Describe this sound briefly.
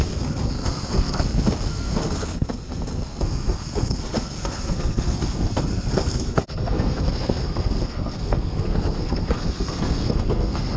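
Wind buffeting the microphone of a camera mounted on a windsurf rig, over the rumble and rattle of the board planing across choppy water.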